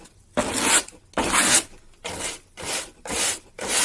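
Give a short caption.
Broom sweeping.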